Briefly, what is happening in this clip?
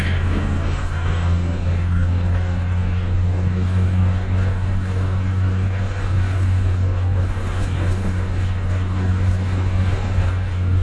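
Car engine and road noise heard from inside the cabin while driving: a loud, steady low drone.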